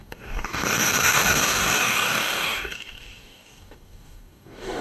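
A draw on a single-coil rebuildable tank atomiser (Kelpie RTA): about two seconds of airflow hiss through the tank with crackling from the firing coil, then a softer breathy exhale of vapour begins near the end.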